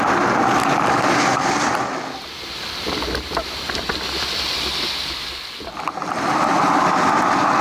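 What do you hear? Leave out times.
Rushing noise of city traffic on a wet street with wind on the microphone, recorded from a moving bicycle.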